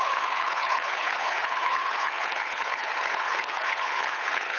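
Audience applauding, a dense, steady clapping, with one held cheer over it for the first few seconds.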